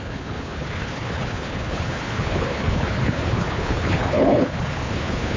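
Rushing river water: a steady, dense rush of fast current that slowly grows louder, with one brief louder sound about four seconds in.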